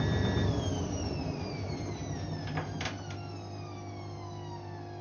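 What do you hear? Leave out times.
Hotpoint WM63 washing machine's motor whining at a steady speed.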